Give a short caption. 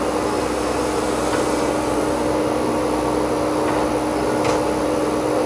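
Menzi Muck walking excavator and its hydraulic flail mower running steadily, a constant hum over a steady mechanical noise. A few short sharp knocks stand out now and then.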